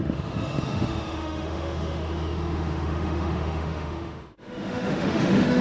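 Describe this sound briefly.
John Deere 6930 tractor pulling a trailer, its engine running steadily at a low hum.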